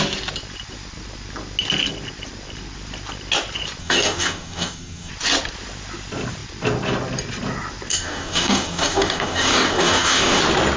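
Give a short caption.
Hand tools and plumbing fittings being handled: an adjustable wrench clicking and knocking against brass boiler fittings.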